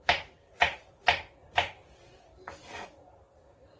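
Kitchen knife slicing mushrooms on a wooden cutting board: four sharp knocks of the blade on the board, about two a second, then a softer, rougher sound just before three seconds in.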